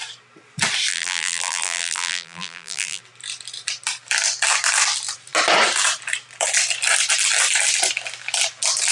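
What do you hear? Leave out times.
Plastic-foil trading card pack wrappers crinkling and tearing as baseball card packs are opened, in irregular crackly bursts with short pauses.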